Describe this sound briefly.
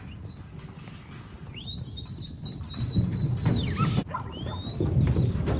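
A crowded mob of sheep shuffling and trampling in steel yards.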